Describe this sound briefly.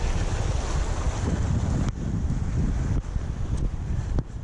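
Wind buffeting a GoPro's microphone: a loud, uneven, gusting rumble with a hiss above it, and a few scattered sharp clicks.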